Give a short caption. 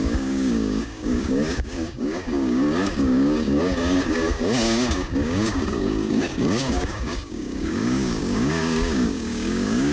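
Two-stroke dirt bike engine, a Yamaha YZ250, revving up and down over and over in short throttle bursts as it is worked through a steep rut.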